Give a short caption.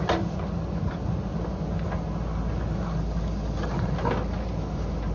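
JCB 3DX backhoe loader's diesel engine running steadily as the rear bucket digs into rocky soil, with scattered knocks and scrapes of the bucket on stones.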